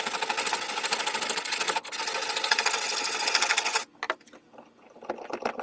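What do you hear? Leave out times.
Hand file rasping across a steel blade in fast continuous strokes, filing a bevel toward the tip.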